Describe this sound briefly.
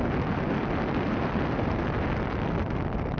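Wind buffeting the microphone on the open deck of a ship under way at sea: a dense, steady rushing noise.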